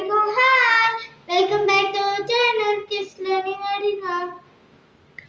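A young girl singing a short tune in several phrases of held notes, stopping about four and a half seconds in.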